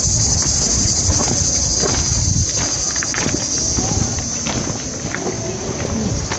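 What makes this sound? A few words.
cicada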